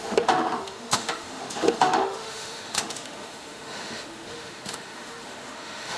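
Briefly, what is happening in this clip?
Raw chicken pieces tipped from a steel pot into a large pot of hot oily tomato masala.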